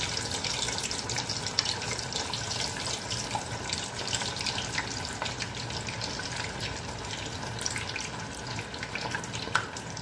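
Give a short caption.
Beancurd-skin rolls deep-frying in a saucepan of hot oil, sizzling with dense crackling.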